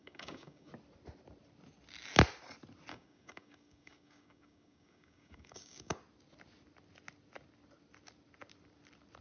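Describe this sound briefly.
A tape-covered paper doll and its paper pieces rustling and crinkling in the hands, in irregular bursts with scattered small clicks.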